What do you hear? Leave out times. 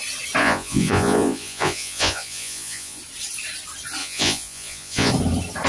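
Running water with several knocks of pots and pans.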